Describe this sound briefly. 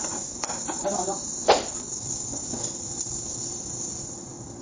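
Vegetables sizzling in a pan tossed over a gas burner, with pan and utensil clatter.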